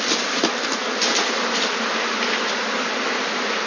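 Steady insect buzzing in the bush, with a few faint rustles and steps through dry scrub in the first second and a half.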